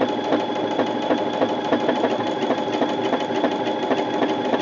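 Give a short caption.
Brother Innov-is A65 computerised sewing machine stitching a one-step buttonhole at about mid speed: a steady motor hum with a rapid, even patter of needle strokes.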